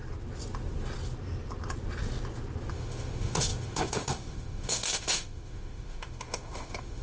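Metal measuring spoon clinking against a small spice jar and the mixing cup while dill weed is measured out: a few light clinks about three seconds in, then a quick cluster of them a second later.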